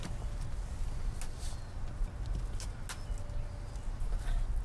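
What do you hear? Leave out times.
Knife cutting beef filet on a cutting board: a few sharp, irregularly spaced knocks over a steady low rumble.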